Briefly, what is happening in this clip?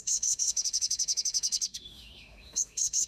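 Male olive-backed sunbird singing.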